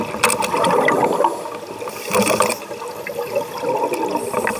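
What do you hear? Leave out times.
Scuba regulator breathing heard underwater through a camera's waterproof housing.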